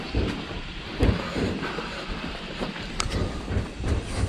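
Footsteps on a cobblestone lane, about two a second, under a steady low rumble.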